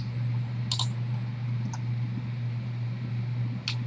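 Computer mouse clicking: two sharp clicks about three seconds apart, with a fainter one between, over a steady low electrical hum.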